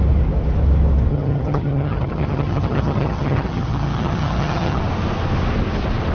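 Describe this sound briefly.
A tour boat's engine running under way, with heavy wind buffeting the microphone and the rush of water.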